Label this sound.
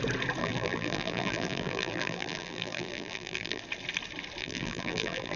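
scuba bubbles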